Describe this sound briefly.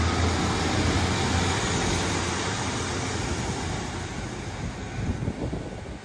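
Diesel train's engines running with a steady low hum.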